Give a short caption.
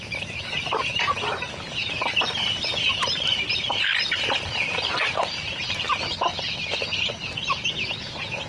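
A backyard flock of chickens clucking, with a continuous high cheeping of chicks underneath and sharper, louder calls now and then.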